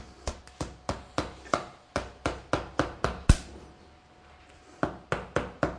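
Repeated sharp knocks, about three or four a second: roughly a dozen over three seconds with the loudest at the end of the run, then four more after a short pause.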